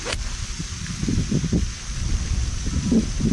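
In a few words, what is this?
golf shot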